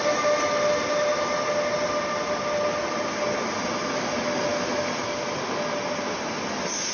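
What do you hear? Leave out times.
ÖBB class 1116 Taurus electric locomotive and its double-deck coaches passing close by, with continuous wheel and rail rolling noise.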